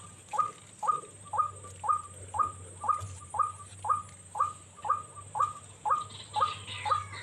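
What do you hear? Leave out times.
White-breasted waterhen calls.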